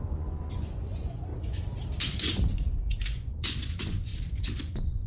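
A string of short scrapes and rattles from an old wooden window being handled and opened, over a steady low rumble.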